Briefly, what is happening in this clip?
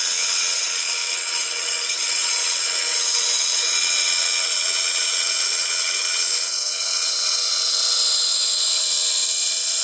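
Ryobi bench grinder's wheel grinding the bevelled edge of a steel lawn mower blade to sharpen it. The grinding is a loud, continuous, high-pitched noise that changes in tone several times as the blade is moved along the wheel.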